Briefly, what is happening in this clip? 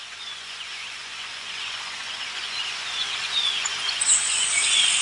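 Looped nature-ambience track.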